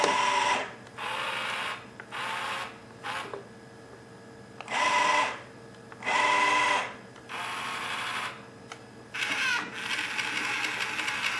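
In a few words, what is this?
robot motor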